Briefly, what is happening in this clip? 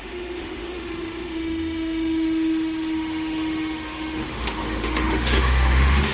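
Level crossing barrier mechanism humming as the booms lift.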